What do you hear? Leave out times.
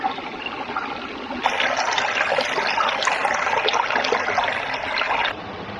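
Forest brook flowing and splashing, its sound jumping abruptly in level.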